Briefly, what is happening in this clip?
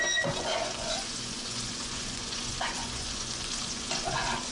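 Extra-jumbo shrimp sizzling in garlic, oil and butter in a skillet while metal tongs turn them.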